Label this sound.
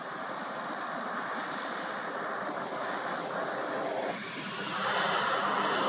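floatplane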